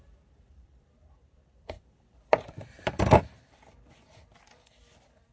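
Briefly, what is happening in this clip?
Bonsai cutters snipping spruce twigs: a few separate sharp snips.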